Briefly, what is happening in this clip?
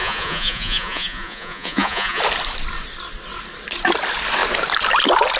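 Fish splashing and smacking at the water surface as they take feed.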